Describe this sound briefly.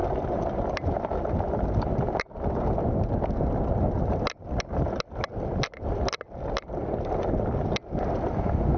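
Mountain bike rolling fast down a dirt singletrack: a steady rumble of tyres and frame rattle over the ground, mixed with wind on the microphone.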